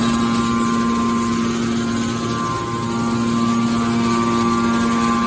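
Hydraulic aluminium can baler's power unit running, its electric motor and hydraulic pump giving a loud, steady hum.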